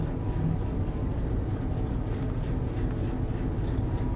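Steady low background hum of room and microphone noise, with a few faint clicks.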